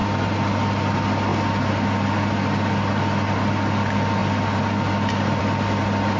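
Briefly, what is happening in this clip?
A handesh cake deep-frying in hot oil in a cast-iron kadai: a steady sizzle with faint crackles, over a constant low hum.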